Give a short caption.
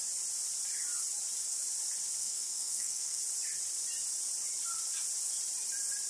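A continuous high-pitched chorus of insects, steady throughout.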